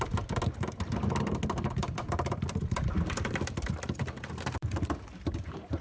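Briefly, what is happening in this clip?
A freshly caught small fish flapping while being unhooked by hand.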